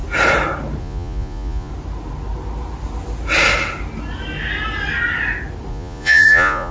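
A man's forceful breathing while he does leg raises on a floor mat: a few short, hard breaths a couple of seconds apart, the last and loudest near the end with a brief whistle-like tone in it.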